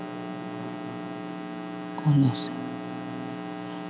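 Low, steady electrical hum with a stack of even tones, broken a little over two seconds in by a brief, short voice sound.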